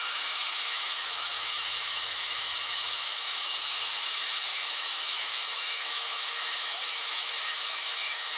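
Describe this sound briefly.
Large sawmill band saw ripping lengthwise through a long timber slab: a steady, loud, hissing saw noise of the blade in the wood, unbroken throughout.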